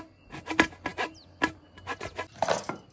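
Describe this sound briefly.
Green bamboo being worked by hand.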